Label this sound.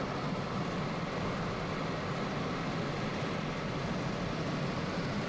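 car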